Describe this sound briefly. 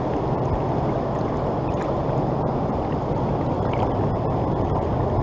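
Flowing river water: a low, steady rush of the current with no breaks.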